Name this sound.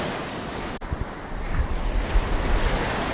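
ocean waves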